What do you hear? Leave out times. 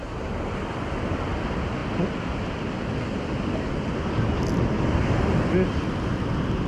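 Ocean surf breaking and washing up the sand, swelling and easing, with wind on the microphone.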